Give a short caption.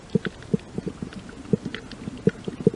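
Muffled underwater sound of a shallow reef tide pool: low, uneven rumbling of moving water with many small irregular clicks and crackles throughout, and a few louder knocks.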